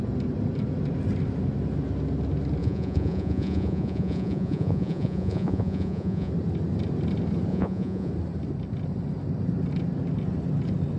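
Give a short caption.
Steady rumble and engine hum of a moving vehicle heard from inside, the engine note drifting slowly up and down.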